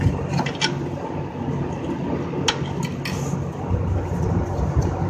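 A few sharp metallic clicks and clinks of hand tools and fittings being handled on the A/C compressor and lines under the car, over a steady low hum.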